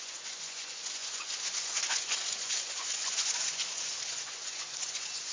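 Leafy herbs rustling and snapping as they are handled and picked, a busy run of short crackles that thickens from about a second in, with faint bird chirps.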